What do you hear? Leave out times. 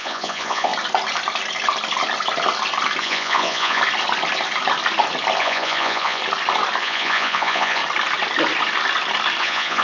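Jalebi batter frying in hot ghee.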